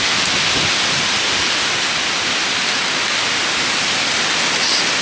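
Wind blowing over the microphone, with low gusts near the start, over the steady hiss and crackle of a wood campfire.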